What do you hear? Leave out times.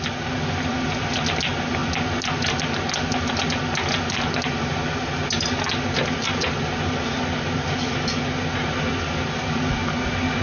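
Miso being stirred into a pot of simmering miso soup with a metal spoon, chopsticks and a ladle.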